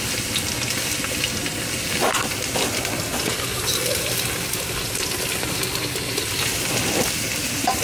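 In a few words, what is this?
frying food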